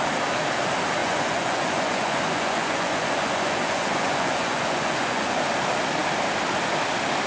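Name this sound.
rushing noise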